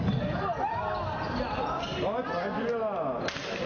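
Basketball game sounds in a sports hall: sneakers squeaking on the wooden court in two flurries and a ball bouncing, with a sharp knock about three and a half seconds in.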